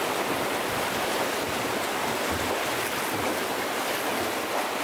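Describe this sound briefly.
Steady rushing of river whitewater rapids as a boat runs through them, with wind noise on the microphone.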